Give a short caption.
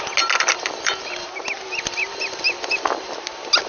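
Steel lug nuts clinking and clicking sharply and irregularly as they are handled and threaded onto the wheel studs of an alloy wheel.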